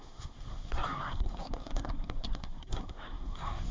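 Hands working a rubber model-lorry tyre and its plastic wheel rim on a towel: rubbing and scraping, a sharp knock about a second in, then a run of small clicks and low thumps. The tyre is still too stiff to take the rim.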